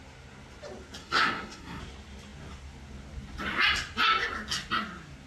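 Three-week-old puppies barking and yipping in play: one high yap about one and a half seconds in, then a quick run of several more yaps a little later.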